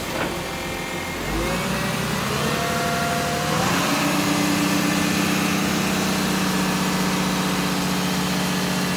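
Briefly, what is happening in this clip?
Isuzu Forward truck's diesel engine running while the hook-lift arm is worked hydraulically.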